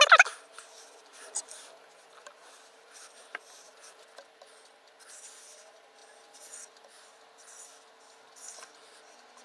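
Height gauge scriber scratching layout lines onto blued metal cylinder blocks: a short, loud squeal at the start, then a series of faint, light scraping strokes.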